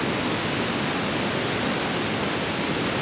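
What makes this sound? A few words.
river water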